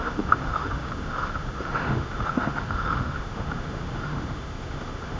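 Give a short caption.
Water lapping against a plastic fishing kayak's hull at a low level, with a few light knocks.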